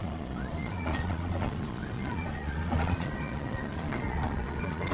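Steady low garbage-truck engine rumble with short whining rises and falls above it, and a few light clicks.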